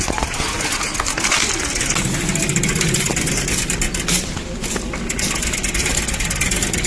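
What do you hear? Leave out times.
Bicycle freewheel ticking in a fast run of light clicks as the bicycle is pushed along on foot.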